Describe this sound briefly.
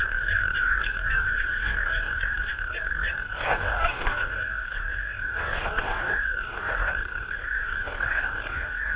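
Chorus of trilling frogs: one steady, fast-pulsed trill that runs on unbroken.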